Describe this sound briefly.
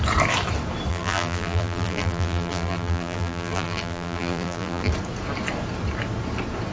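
A person biting and chewing pepperoni pizza with the crust crunching, many short wet mouth clicks throughout.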